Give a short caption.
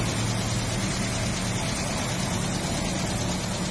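Tracked armoured military vehicles driving along a street: a continuous low engine drone with track and road noise.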